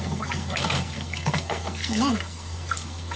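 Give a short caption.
Kitchen tap running into a stainless steel sink, with light splashing and scattered short splashes as hands rub a whole fish clean under the water.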